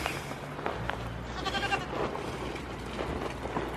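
A goat gives one short, high bleat about halfway through, over small knocks and rustling as goats step on the wooden floor and straw.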